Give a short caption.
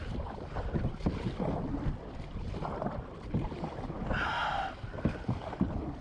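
Kayak being paddled.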